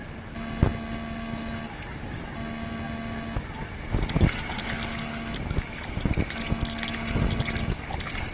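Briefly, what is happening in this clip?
Water lapping and sloshing against an inner tube drifting on a lazy river, with a few sharp knocks and splashes.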